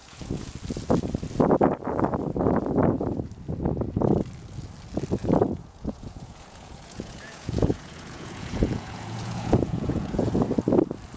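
Wind buffeting the microphone in irregular gusts, a rough uneven rumble.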